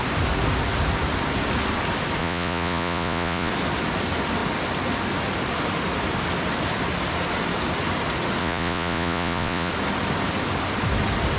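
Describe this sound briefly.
Steady rush of a mountain headwater stream, an even hiss of flowing water.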